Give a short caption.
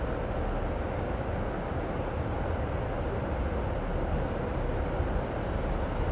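Class 156 Sprinter diesel multiple unit moving through a station train shed, its engine and wheels making a dense rumble.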